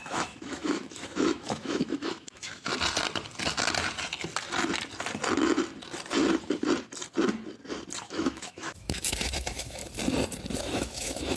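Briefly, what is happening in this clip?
Close-up chewing and crunching of crunchy purple crushed ice, a dense run of crackling crunches.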